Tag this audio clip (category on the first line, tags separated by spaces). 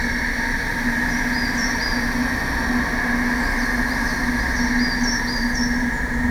Soundscapes > Nature
Dendrophone raspberry-pi artistic-intervention data-to-sound soundscape phenological-recording natural-soundscape alice-holt-forest weather-data modified-soundscape sound-installation nature field-recording